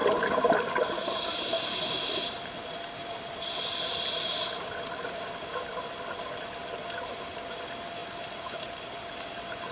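Scuba diver's regulator: bubbling fades out in the first second, then two hissing in-breaths are drawn through the regulator, about a second apart.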